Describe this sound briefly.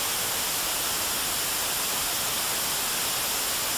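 Steady static hiss, even white noise with no pitch or rhythm and most of its energy in the high end, used as the sound of a glitching, corrupted video.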